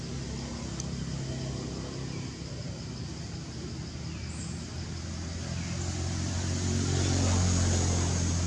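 A motor vehicle's engine running, a steady low hum that builds to its loudest about seven and a half seconds in and then eases slightly.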